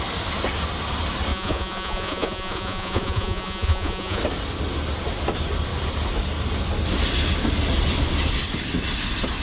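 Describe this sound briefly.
Steam train running along the line, wheels clicking over the rail joints with a steady hiss of steam.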